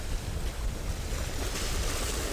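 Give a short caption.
Wind buffeting the microphone in a steady, gusting rumble, over small waves washing and breaking against the jetty's rocks.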